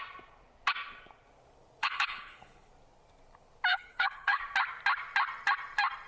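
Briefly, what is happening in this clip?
Turkey yelping: a few separate yelps and clucks.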